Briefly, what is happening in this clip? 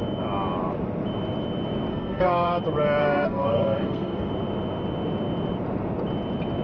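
Semi truck cab noise while cruising on the highway.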